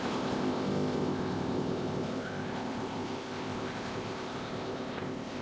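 Jet boat engine running at speed over a broad rush of water and wind noise. About five seconds in, the engine pitch dips and then starts to climb again.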